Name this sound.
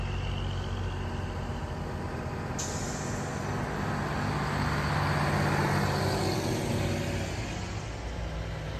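truck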